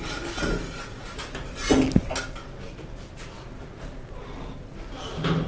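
Hand-stitching a buttonhole in cotton kurta cloth: thread drawn through the fabric and the cloth rubbing and rustling under the hands, in a few short strokes.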